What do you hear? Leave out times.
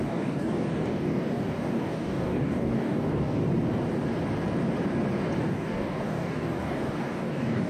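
U.S. Coast Guard rescue helicopter hovering low overhead: a loud, steady rush of rotor and turbine noise.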